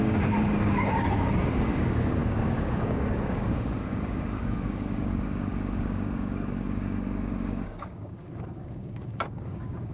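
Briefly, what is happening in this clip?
Sport motorcycle engine running under way, with wind and road noise, gradually getting quieter.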